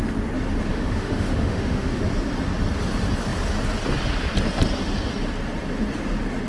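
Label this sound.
motor scooter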